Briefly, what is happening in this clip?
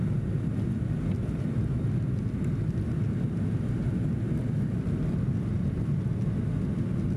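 Steady low rumble of a jet airliner's engines at taxi power, heard inside the passenger cabin as the plane rolls slowly along the taxiway.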